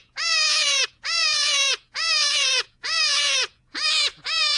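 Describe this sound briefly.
Hare screaming.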